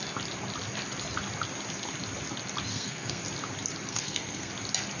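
Raw mango pieces simmering in sugar syrup in a pan: a steady hiss with many small scattered pops and ticks of bubbling syrup.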